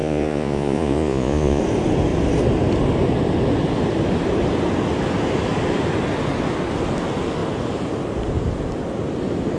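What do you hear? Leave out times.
Ocean surf breaking and washing up a sandy beach: a continuous rushing that swells and eases as the waves come in.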